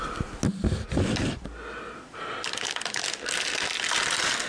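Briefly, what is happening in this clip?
Crinkly plastic wrapping of a chocolate Easter egg being carefully unwrapped: a few sharp crackles, a short lull.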